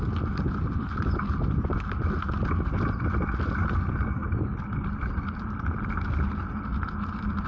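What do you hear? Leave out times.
Bicycle being ridden: wind rumbling on the microphone and tyre noise, with a continual light rattling and clicking from the bike.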